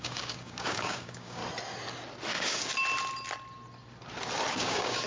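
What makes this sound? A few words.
cereal pouring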